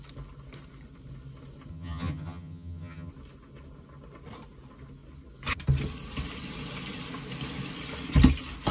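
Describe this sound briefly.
Kitchen work sounds.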